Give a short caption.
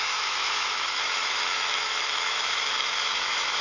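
Batavia 18 V cordless reciprocating saw running steadily as it cuts through an oleander branch.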